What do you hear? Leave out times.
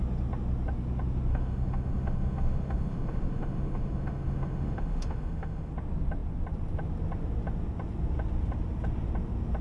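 Steady low rumble of a DAF XF 480 lorry's six-cylinder diesel engine and tyre noise, heard from inside the cab at motorway speed. The engine note shifts in pitch a few times, and there are a few sharp single clicks.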